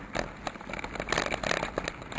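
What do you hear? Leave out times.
Wheels rolling over a rough dirt and gravel road, with wind on the microphone and a clatter of knocks and rattles from the bumps.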